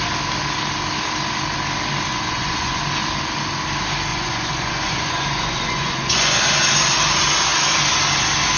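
Polarizer laminating machine running with a steady low hum; about six seconds in, a louder steady hiss starts suddenly and keeps going.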